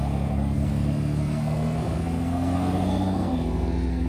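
Pickup truck engine and exhaust under hard acceleration, a loud pull with the pitch climbing steadily, then stepping down about three and a half seconds in with a gear change.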